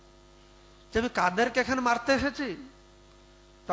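Steady electrical mains hum in the pauses, with a man's voice speaking into the microphone for about two seconds in the middle.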